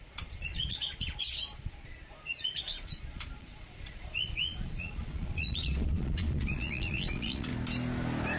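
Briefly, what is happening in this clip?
White-rumped shama singing in a varied run of short whistled phrases, sharp clicks and chirps.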